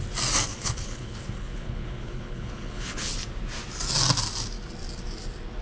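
Masking tape being pulled off the roll and laid down, making short ripping rasps: one about half a second in and two more around three to four and a half seconds in.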